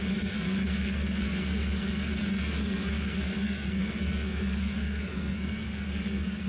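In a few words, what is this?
paramotor engine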